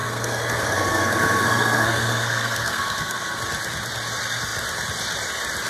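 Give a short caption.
HO-scale model passenger train running past close by.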